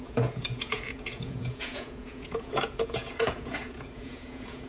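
A tumbler handled and set against a wooden cup turner: a few sharp knocks and clinks, the loudest about half a second in, with more around three seconds in.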